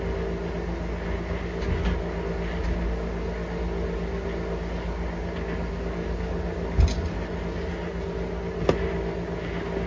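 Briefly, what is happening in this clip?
Steady mechanical hum holding a few low tones.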